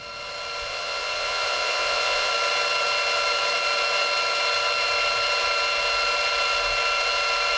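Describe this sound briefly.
Eerie horror-film drone.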